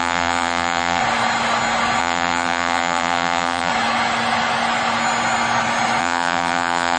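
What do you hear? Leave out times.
Handheld electric heat gun blowing hot air onto a wax candle to melt its surface: a steady fan rush with a motor hum.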